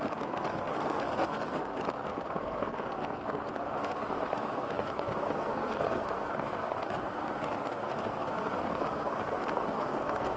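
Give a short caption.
Two-stroke microlight engine running steadily in flight, heard under a strong rush of wind.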